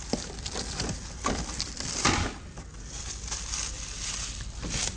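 Clear plastic wrapping around an RC car body crinkling and crackling as it is handled, in irregular bursts, loudest a little past two seconds in.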